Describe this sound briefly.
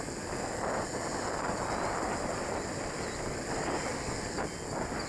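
Quadcopter drone's rotors buzzing, their pitch wavering up and down constantly.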